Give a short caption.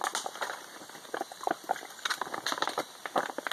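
Water squeezed through a Sawyer Squeeze filter trickling and gurgling into a plastic bottle, with irregular sharp ticks and splashes that come in two busy spells.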